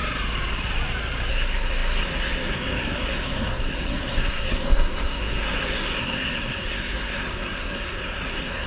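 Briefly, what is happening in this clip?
Motorcycle riding in traffic, heard through a helmet-mounted camera: steady engine rumble and wind noise.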